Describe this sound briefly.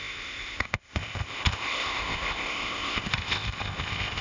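Jump plane cabin noise: engine and propeller drone with the door open, broken by knocks and clicks.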